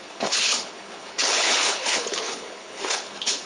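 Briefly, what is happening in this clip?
Cardboard, foam sheets and plastic bubble wrap rustling and scraping as a shipping box is unpacked by hand, in several short bursts.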